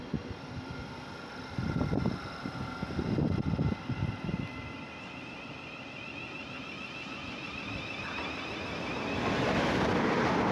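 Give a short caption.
Thameslink Class 700 (Siemens Desiro City) electric multiple unit running alongside the platform, its traction equipment whining in several shifting tones over wheel and rail noise.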